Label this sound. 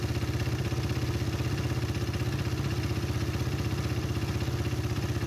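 motorcycle engine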